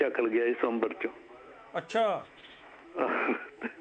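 A caller's voice over a telephone line, speaking in short phrases with pauses between them, the sound thin and cut off at the top like a phone call.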